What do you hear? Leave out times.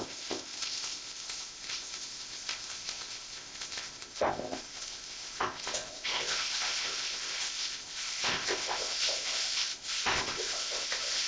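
Rice and egg frying in a wok: a steady sizzle.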